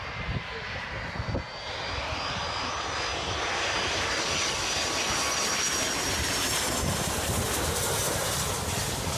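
Jet engines of an American Airlines Boeing 757 on final approach, a rushing roar that grows louder as it passes low overhead, with a high engine whine on top that drops slightly in pitch.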